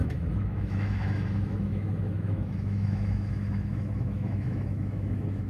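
Miele dishwasher's pump motor switching on with a click about a third of half a second in, then running with a steady low hum as the wash cycle gets under way.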